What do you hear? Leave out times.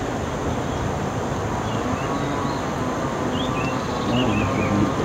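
Riverside outdoor ambience.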